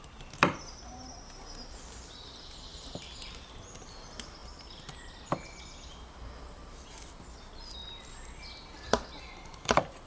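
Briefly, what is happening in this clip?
A kitchen knife cutting through a whole salmon on a wooden cutting board.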